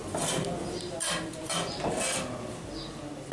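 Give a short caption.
Chef's knife chopping carrot on a plastic cutting board, dicing it into medium cubes: a series of uneven knocks, bunched in quick groups with short pauses between.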